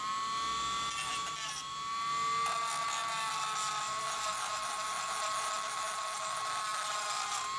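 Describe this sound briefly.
Falcon handheld rotary tool running at high speed with a small abrasive grinding stone, grinding a metal multitool adapter piece. A steady high whine that dips in pitch briefly several times and recovers as the stone bears on the metal.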